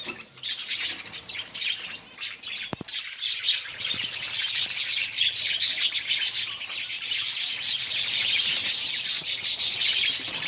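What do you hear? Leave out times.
A colony of budgerigars chattering and squawking continuously, many birds calling at once.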